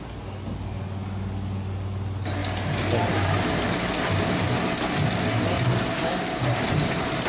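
A low steady hum, then, about two seconds in, a stainless-steel produce packing machine running: a steady whine over dense, rapid clicking and clattering.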